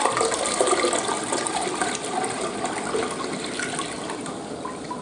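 Western-style toilet flushing: water rushing and swirling down the bowl, loudest at first and gradually fading.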